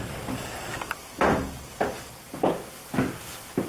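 Dull wooden knocks, about five of them a little over half a second apart, as a framed wooden stud wall is nudged into line on the plywood subfloor.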